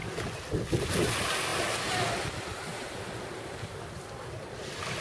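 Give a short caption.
Small waves washing in at the shoreline.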